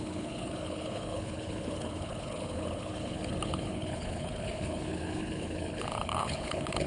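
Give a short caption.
Mercury outboard motor running steadily at trolling speed, a droning hum that wavers slightly in pitch.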